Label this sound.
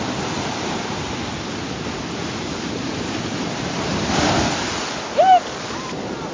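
ocean waves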